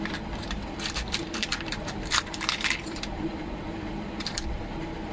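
Light clicking and clinking of small glass cartridge fuses and parts being sorted by hand in a plastic parts box: a quick run of faint clicks for about three seconds, then a short pair of clicks near the end.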